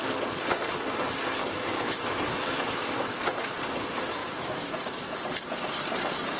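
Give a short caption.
Chandler & Price platen letterpress running steadily, with a dense run of regular mechanical clicks and clatter as the platen opens and closes on each hand-fed card for debossing.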